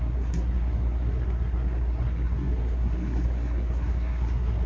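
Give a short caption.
A motor running with a steady low rumble.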